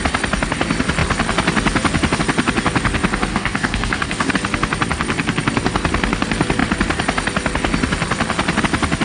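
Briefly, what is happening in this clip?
Helicopter rotor blades chopping, a rapid steady beat that swells louder a few times.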